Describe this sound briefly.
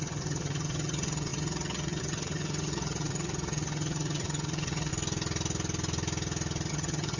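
Motorized outrigger boat's engine running steadily under way, with a constant hiss of wind and rushing water.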